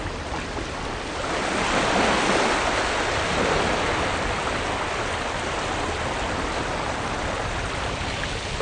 后沃海濱公園, Beigan Township - Waves and tides
Sound of the waves, Small beach, Tide
Zoom H6 +Rode NT4